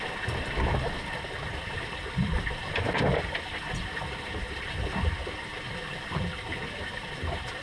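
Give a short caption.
Water slapping and lapping against the hull of a small fishing boat lying still.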